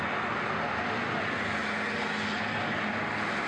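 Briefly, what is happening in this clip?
Diesel engines of Tata Prima race trucks running hard as a group of trucks races round a circuit: a loud, steady engine din whose engine notes shift up and down as the trucks accelerate and pass.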